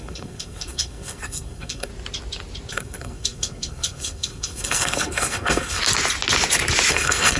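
Clear plastic binder pocket pages crinkling and rustling as sleeved photocards are handled and slid into the pockets. It is faint light ticking at first, growing into louder rustling about five seconds in, with one sharp click.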